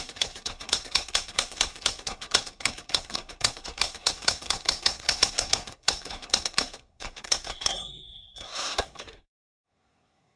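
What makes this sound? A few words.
typewriter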